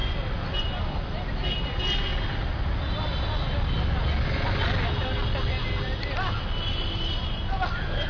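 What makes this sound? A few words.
traffic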